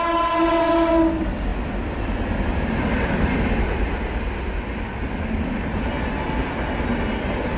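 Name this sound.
train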